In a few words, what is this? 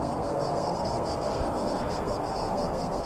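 insects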